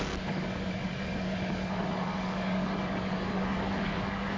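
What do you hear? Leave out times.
BMW S1000XR inline-four engine running at a steady speed on the move, under wind and road noise.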